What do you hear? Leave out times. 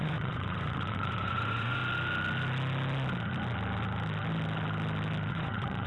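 Motorcycle engine running at cruising speed on the road, under a steady rush of wind and road noise.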